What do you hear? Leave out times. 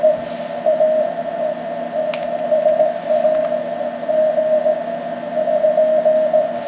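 Morse code (CW) from a ham radio transceiver on the 20 m band: a tone of about 650 Hz keyed on and off in dots and dashes over steady band hiss.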